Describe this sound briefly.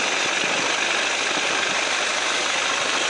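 A 1926 Ford Model T speedster's engine running at cruising speed on the move, with rattles and wind and tyre noise on wet pavement.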